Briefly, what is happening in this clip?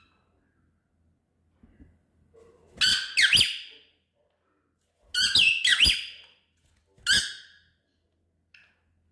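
Pet lovebirds calling: loud, high-pitched chirps, one at a time or in quick pairs, with short silences between them.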